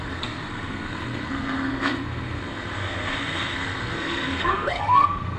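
Steady rumble and hiss of outdoor news-footage sound played back through a computer speaker, with a faint click about one and a half seconds in and a short rising whoop near the end.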